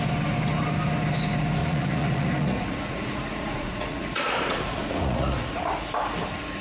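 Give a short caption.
Injection molding machine cycling with its mold clamped shut.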